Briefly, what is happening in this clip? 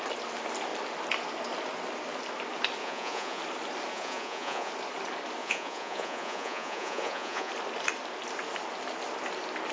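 Pot of thick chili bubbling on the stove, with a steady sizzling hiss and scattered sharp pops as bubbles burst and spit.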